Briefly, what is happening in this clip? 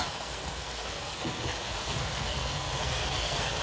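Green beans and minced meat sizzling steadily in a frying pan.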